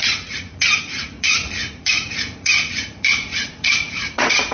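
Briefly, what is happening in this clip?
Steel copper-tube flaring bar clinking as it is handled and adjusted.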